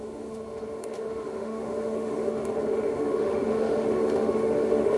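Electric motor of a Kauber Red Label motorised tensioned projection screen running as it lowers the screen fabric: a steady hum with a few fixed pitched tones, growing gradually louder.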